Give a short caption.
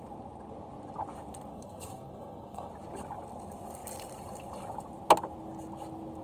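A fishing net being hauled by hand over the side of a small fibreglass boat.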